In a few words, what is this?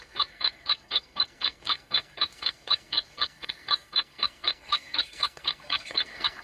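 timer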